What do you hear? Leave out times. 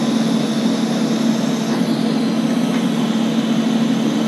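TIG welding arc burning.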